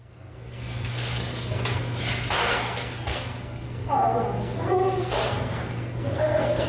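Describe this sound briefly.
Repeated sledgehammer blows smashing a plastic printer on a wooden stump.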